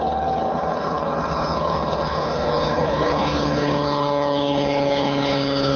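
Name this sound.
model airplane engine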